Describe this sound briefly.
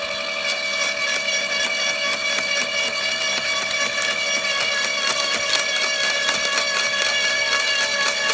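Makita UD2500 electric shredder running with a steady motor-and-gearbox whine while its slow-turning cutter crushes and snaps thin branches.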